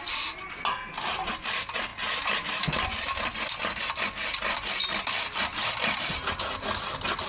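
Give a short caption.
Fresh carrots being grated on a stainless-steel box grater.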